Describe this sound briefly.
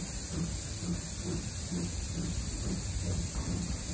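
Steam locomotive pulling away with its train.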